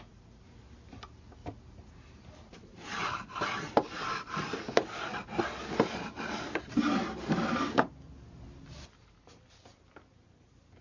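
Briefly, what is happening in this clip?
A wooden cantilever tool chest being opened and worked by hand: brass latch clicks and wooden trays and lids knocking. Two longer stretches of wood rubbing and scraping.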